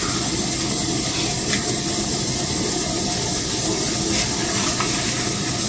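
Steady hiss from a large stainless soup pot heating on a portable tabletop gas burner, with a few faint light clicks.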